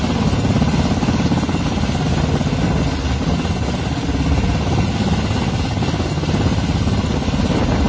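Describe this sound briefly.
UH-60 Black Hawk helicopter hovering close by in a pinnacle landing, its main rotor chopping rapidly over the steady whine of its turbine engines, loud and unbroken.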